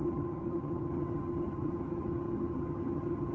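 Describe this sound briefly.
Boeing 737-800 cabin noise in flight: its CFM56-7B turbofan engines and the airflow make a steady rumble with two constant hums, a strong low one and a fainter higher one.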